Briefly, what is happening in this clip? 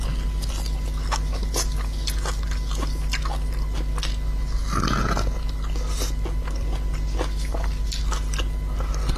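Close-up eating sounds of beef bone marrow in chili sauce being sucked out of the bone and chewed: many small wet mouth clicks, with a few louder sucks spread through.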